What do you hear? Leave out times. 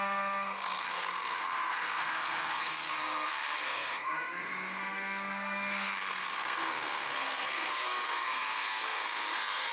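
Handheld rotary tool with a small grinding wheel running and grinding on metal, its whine sagging in pitch under load and climbing back several times. It is grinding away the crimped metal tabs that clamp the top plate of a speedometer's odometer frame.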